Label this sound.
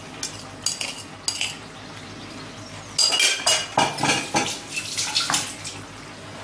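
utensil on bowl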